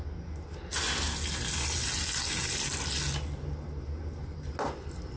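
Water spraying from a handheld shower head onto the potting soil of a freshly repotted plant, the first watering after repotting. The flow starts about a second in and stops abruptly about two and a half seconds later. A single short knock follows near the end.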